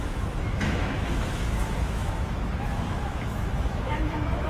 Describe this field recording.
soundscape within half circle of gropiushaus